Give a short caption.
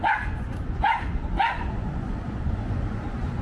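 Domestic white ducks quacking.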